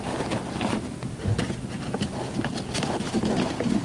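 Construction paper being folded and creased by hand, rustling with irregular soft crackles.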